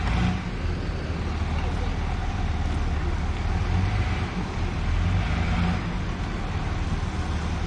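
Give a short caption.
Steady low rumble of wind and tyre noise while riding a Lectric XP e-bike on the road.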